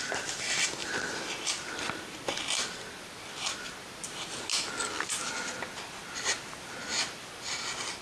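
A No. 7 carving gouge pushed by hand through wood, taking off chips: irregular short scrapes and clicks, about a dozen of them, the sharpest about four and a half seconds in.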